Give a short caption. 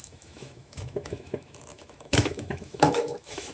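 Hands handling and opening a cardboard camcorder box: irregular taps, knocks and scrapes of cardboard, with paper rustling as the flaps and inner box are worked open.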